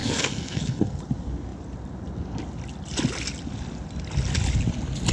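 Water splashing against the side of an inflatable boat in short bursts, three times, the last one longest, with a few small clicks, over a low rumble of wind on the microphone.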